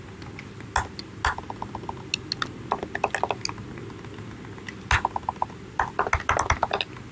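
Typing on a computer keyboard: scattered keystrokes with two quick runs of keys, and a few sharper single strikes standing out among them.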